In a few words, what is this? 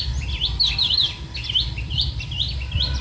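birds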